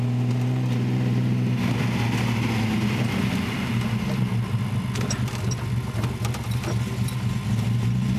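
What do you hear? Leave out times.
Datsun 240Z's straight-six engine on triple 45 Weber carburettors, heard from inside the cabin while the car is driving.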